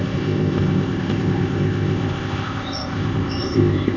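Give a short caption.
Railway level-crossing warning alarm sounding a steady alternating high-low two-tone chime while a passenger train rolls past with a low rumble.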